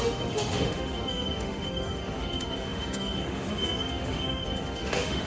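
Steady background din of a large indoor hall with a thin, constant high whine running through it, and a couple of soft clinks of metal chopsticks and spoon against a bowl, at the start and about five seconds in.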